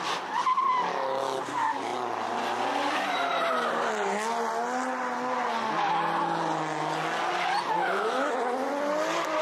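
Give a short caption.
Drift cars sliding through a corner, engines revving up and down over and over as the throttle is worked, with tyres skidding and squealing under the slide.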